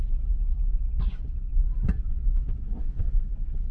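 Steady low rumble of a vehicle moving along the road, with a couple of knocks about a second and two seconds in.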